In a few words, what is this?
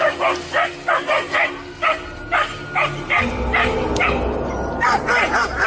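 dog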